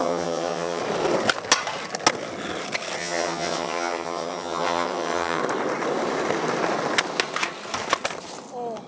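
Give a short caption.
Skateboard wheels rolling over rough asphalt.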